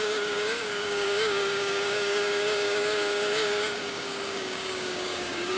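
Racing superbike's inline-four engine running flat out at high revs from an onboard camera, holding a steady high note with a few brief wavers, easing slightly about four seconds in.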